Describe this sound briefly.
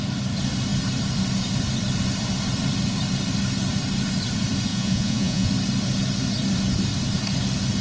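New Holland combine harvester running under load while cutting grain: a steady engine and threshing drone that slowly grows louder as the machine comes closer.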